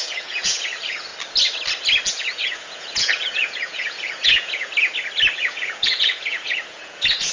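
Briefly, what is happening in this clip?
Budgerigars chirping and chattering in quick, bright calls.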